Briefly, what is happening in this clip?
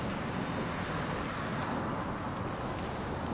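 Steady engine and road noise of a car driving through city streets.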